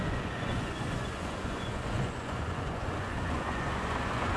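Steady wind rumble on the microphone mixed with road noise while riding a bike along a paved road.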